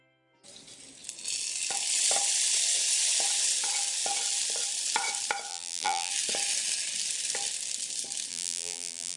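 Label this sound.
sizzling food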